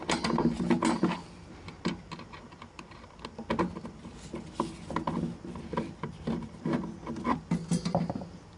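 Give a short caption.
Screwdriver working the screws and sheet-metal parts at the back of a small refrigerator: irregular metal clicks, taps and scrapes, coming in several busier clusters.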